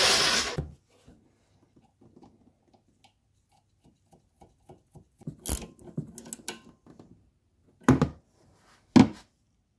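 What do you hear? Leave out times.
Hand tools clicking and clanking on metal in irregular bursts while a coilover strut's top nut is worked by hand.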